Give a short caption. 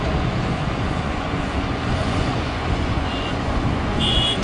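Diesel engines of a crawler excavator and dump trucks running steadily under load as dirt is loaded.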